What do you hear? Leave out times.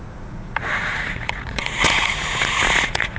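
Rustling and scraping handling noise on a pair of camera sunglasses' built-in microphone as the glasses are moved.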